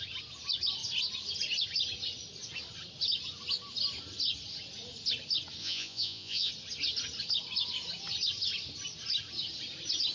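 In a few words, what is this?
birds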